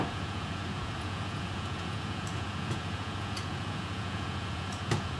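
A few light clicks and taps of small screws and hand tools on a laptop's plastic and metal parts during disassembly, the clearest right at the start and about four and a half seconds in, over a steady room hiss.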